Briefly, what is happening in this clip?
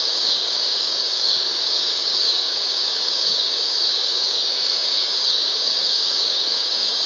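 Hampton Bay St Claire ceiling fan running steadily, a high, even hiss-like whine.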